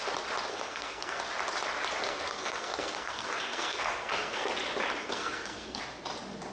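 Audience applauding, dense at first, then thinning and dying away over the last couple of seconds.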